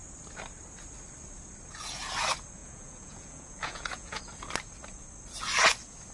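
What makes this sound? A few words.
machete chopping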